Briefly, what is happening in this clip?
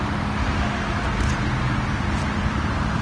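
Steady low rumble of road traffic noise with a constant low hum.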